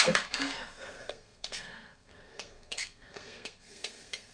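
Short hiss of a spray bottle near the start, then scattered faint clicks and taps as craft supplies are handled on the worktable.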